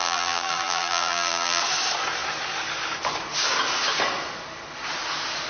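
A CNC beam drill's 13/16-inch Ocean Penetrator drill bit cutting through a 3/8-inch steel beam web with a steady hiss, which stops about two seconds in as the bit finishes the hole and retracts. Two clunks about a second apart follow as the drill moves to the next hole, over the machine's steady running.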